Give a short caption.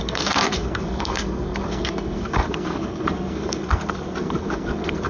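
White cheddar rubbed against a metal box grater: a run of quick, faint scraping strokes.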